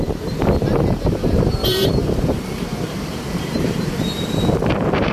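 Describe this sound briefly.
Road traffic passing close by.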